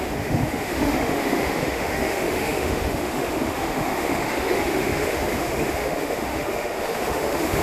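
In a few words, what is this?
sea waves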